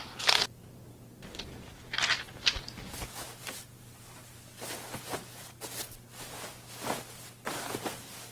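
Clothes on hangers being rustled and pushed aside in a closet: a series of short, soft rustling and scraping sounds, coming thicker in the second half, over a low steady hum.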